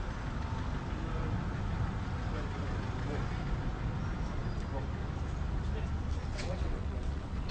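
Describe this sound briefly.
City street traffic rumbling steadily.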